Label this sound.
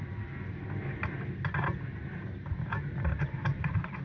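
hose fitting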